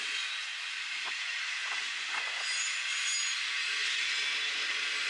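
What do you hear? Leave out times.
Double-stack container train rolling past: the steady noise of steel wheels on rail, with a few sharp clacks and thin high wheel squeals now and then.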